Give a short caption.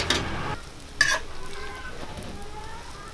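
Sweet-pumpkin hotteok frying in oil on a flat griddle, sizzling steadily. Sharp metal clicks and scrapes come from the spatula and the round hotteok press striking the griddle.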